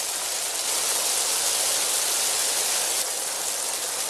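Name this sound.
rain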